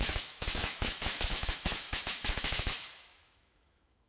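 Tom-Tam firecrackers from a Chinese firecracker assortment going off, a rapid string of sharp bangs for about three seconds before the bangs stop.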